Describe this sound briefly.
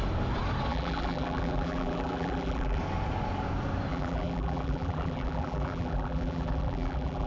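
Street traffic: a steady drone of vehicles on the adjacent street.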